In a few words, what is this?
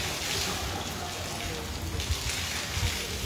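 water splashing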